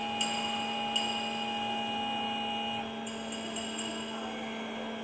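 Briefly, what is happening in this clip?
CNC hot-wire foam cutting machine running with a steady electrical hum while its wire cuts into a foam block.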